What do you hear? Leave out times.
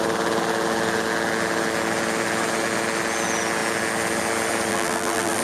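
Rotor and engine noise of the aircraft carrying the camera, heard from on board: a loud, steady hum with several unchanging tones over a rushing noise.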